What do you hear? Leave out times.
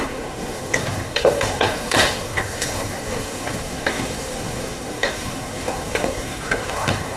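Wooden spoon stirring vegetables in an aluminium pressure cooker, with irregular light knocks and scrapes against the pot.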